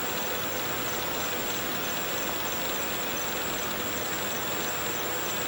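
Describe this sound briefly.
Night ambience: insects keep up a steady high-pitched chirping trill over an even background hiss.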